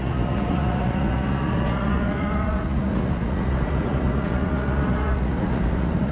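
Triumph Street Triple RS inline-three engine with a Yoshimura Alpha T exhaust, under way and pulling up through the revs twice, with a break in pitch about two and a half seconds in that fits a gear change. Wind rushes over the onboard microphone.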